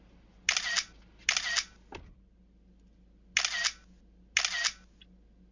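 Four camera shutter clicks as photos are taken, in two pairs: two about half a second in, less than a second apart, then two more about a second apart near the middle.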